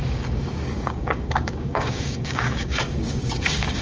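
Small scissors snipping through paper in a string of short, irregular cuts along the outline of a cut-out, with the sheet rustling as it is turned; the loudest snip comes about two seconds in.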